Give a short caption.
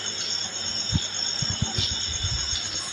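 Crickets trilling steadily at a high pitch, with a few faint low thumps.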